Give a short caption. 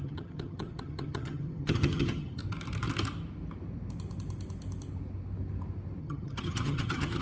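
Typing on an RK61 60% mechanical keyboard with Cherry MX Red linear switches.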